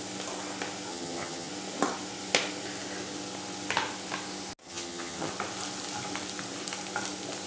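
Chopped carrots and onions sizzling in hot oil in a frying pan, with a few sharp taps against the pan as they are stirred. The sound cuts out for an instant near the middle.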